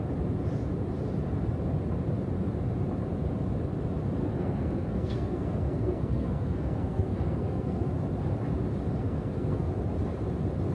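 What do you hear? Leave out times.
Long subway escalator running, a steady low rumble from its moving steps and drive, with a few faint short high sounds.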